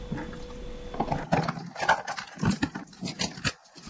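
Soft handling noises at a workbench: a scattering of light knocks and rustles as latex gloves are handled and pulled off, with a faint steady hum in the first second and a half.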